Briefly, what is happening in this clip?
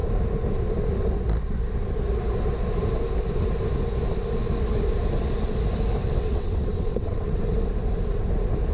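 Steady wind rush on a bicycle-mounted GoPro's microphone while riding at race speed, loud and heavy in the low end.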